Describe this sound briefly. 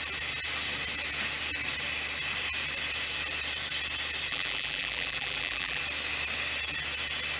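Steam hissing steadily from a WP-class steam locomotive: one loud, high, unbroken hiss.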